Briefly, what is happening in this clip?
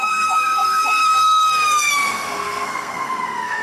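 Fire engine siren on an emergency run.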